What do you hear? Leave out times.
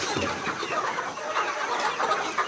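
A large flock of Grampriya chickens clucking and calling all at once, many short overlapping calls.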